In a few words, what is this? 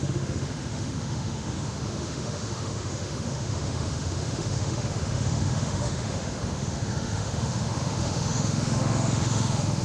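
vehicle engine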